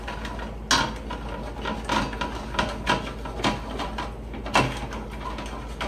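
A kitchen utensil knocking and scraping against a stainless steel pot of onion and wine sauce, as the onions are worked into the sauce to thicken it. There are irregular knocks, the sharpest about half a second in and another about four and a half seconds in, with lighter ones between.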